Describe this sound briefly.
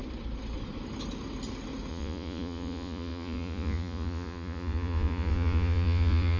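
Double-decker diesel bus idling at a stop, its engine running steadily.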